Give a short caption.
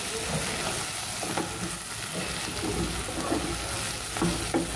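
Chopped vegetables sizzling in hot oil in a nonstick kadai, stirred and tossed with a wooden spatula that scrapes and knocks against the pan.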